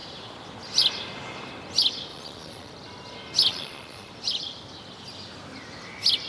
Reuterstrasse: Balcony Recordings of Public Actions - A quiet Thursday morning
The noise of cars IS more striking these days. What a quiet Thursday morning on the balcony.
Sony PCM D-100